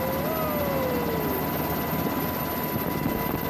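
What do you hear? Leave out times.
Helicopter rotor and turbine noise heard from aboard the aircraft filming, a steady drone with a constant whine over it.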